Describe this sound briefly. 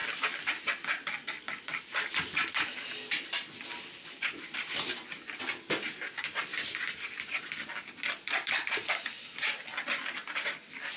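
A spoon beating a runny egg, honey and yogurt mixture in a bowl, a quick, steady run of wet clicks and slaps against the bowl.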